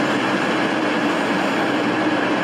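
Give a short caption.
Virgin Voyager diesel multiple-unit train running through the platform: a steady drone from its underfloor diesel engines with a low hum.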